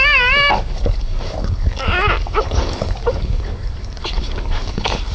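A newborn Siberian Husky puppy crying in a loud, wavering squeal at the start, then again more briefly about two seconds in. Small wet clicks and shuffling throughout, as the mother husky licks and noses the puppy.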